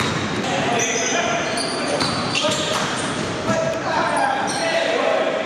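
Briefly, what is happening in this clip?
Live game sound of an indoor basketball game: the ball bouncing on the hardwood floor, shoes squeaking on the court, and players' voices calling out, all echoing in the gym.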